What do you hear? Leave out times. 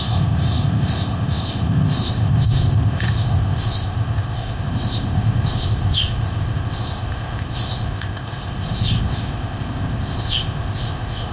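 Utility knife blade shaving small cuts from a carved wooden lure body.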